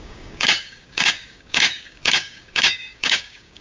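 Seven gunshots from a long gun fired in quick, steady succession, about two shots a second, each one trailing off briefly.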